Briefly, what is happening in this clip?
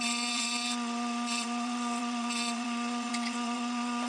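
Bench grinder motor running with a steady hum, while a steel screw held in pliers is pressed against the grinding wheel in repeated bursts of harsh, hissing grinding, shortening and flattening the screw.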